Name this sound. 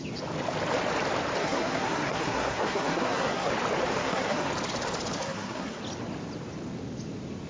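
creek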